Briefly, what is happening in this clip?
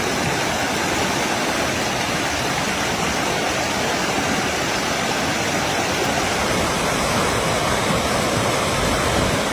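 Flood-swollen river rushing over rocks: a steady noise of fast water.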